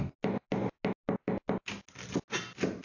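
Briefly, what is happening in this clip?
Close-miked kitchen prep sounds in quick succession.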